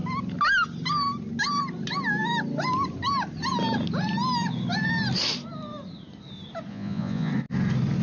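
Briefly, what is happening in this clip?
Puppy whimpering.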